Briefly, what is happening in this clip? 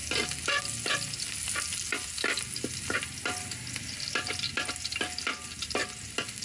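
A metal spatula scraping and clicking against a steel wok while a minced paste fries in oil with a light sizzle.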